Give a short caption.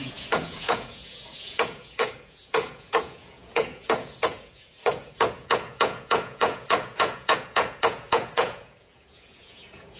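Hammer driving nails into wooden stair formwork boards.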